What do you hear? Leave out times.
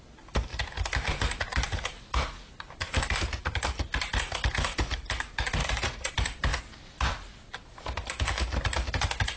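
Rapid typing on a computer keyboard.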